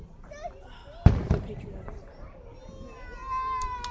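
A distant aerial firework shell bursting with one sharp bang about a second in, trailing off briefly. Near the end, a long, high, slowly falling tone sets in.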